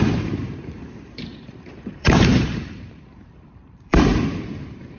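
Consumer aerial fireworks fired from tubes on the ground: three sharp bangs about two seconds apart, each followed by a long fading echo, with a faint pop between the first two.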